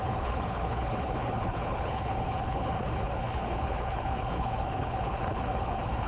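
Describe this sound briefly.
Ford F-150 driving on the road, heard from beneath the truck beside its front solid axle: loud, steady road and tyre rush with a constant whine over it.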